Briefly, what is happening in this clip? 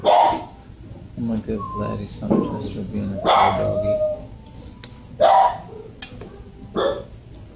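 Dogs barking in shelter kennels: about half a dozen sharp single barks at uneven intervals.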